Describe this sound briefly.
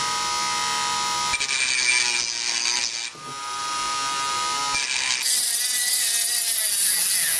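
Cordless Dremel rotary tool with a cutting wheel, run at low speed, cutting into a clay poker chip.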